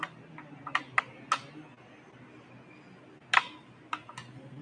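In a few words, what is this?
clicks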